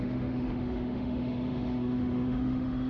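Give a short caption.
Dirt bike engine running at a steady speed over a wind-buffeted rush.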